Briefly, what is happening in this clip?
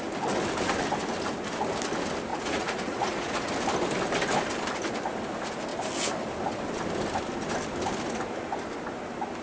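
Cabin noise of a Scania K360 coach under way: steady engine and road noise heard from the front of the bus.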